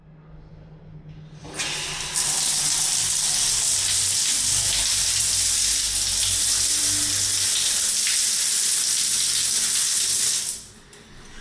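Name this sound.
shower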